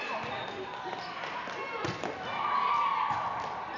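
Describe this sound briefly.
Indoor volleyball gym.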